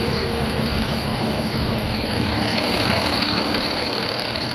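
Ursus 1222 tractor's four-cylinder diesel engine running steadily, slightly louder in the middle of the stretch, with a single sharp click near the end.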